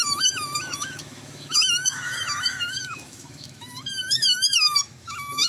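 Baby otter calling with loud, high-pitched, wavering squeals in three long bouts, begging at food held out in front of it: the noisy calling of a hungry otter.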